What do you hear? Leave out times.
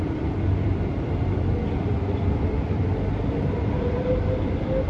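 Kawasaki C151B metro train heard from inside the car while running: a steady rumble of wheels on the track, with a whine that climbs slowly in pitch as the train picks up speed, and a few light clicks.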